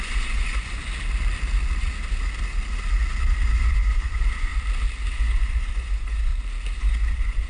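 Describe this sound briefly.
Dog sled running over a packed snow trail: steady hiss and scrape of the runners on snow, with wind buffeting the microphone in a heavy, uneven rumble.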